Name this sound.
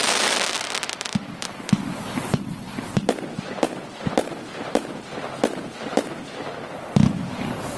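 fireworks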